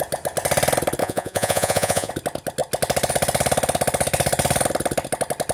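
Hero HF Deluxe's single-cylinder four-stroke engine, freshly rebuilt, running with no exhaust pipe fitted, so each firing comes out of the bare exhaust port as a sharp pop, about ten a second. It gets louder twice for a second or two.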